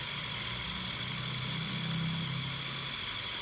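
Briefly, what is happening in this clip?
Electric kitchen mixer grinder running in two long bursts with a steady high whine over the motor noise.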